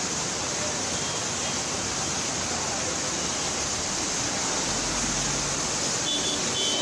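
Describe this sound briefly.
Heavy rain hissing steadily on a flooded street.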